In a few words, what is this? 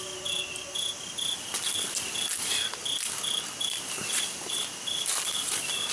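cricket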